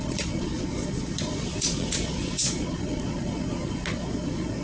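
Fingers testing the adhesive on a diamond painting canvas: a scattering of short, sharp crinkly ticks, the loudest two about two seconds in, over a faint steady hum.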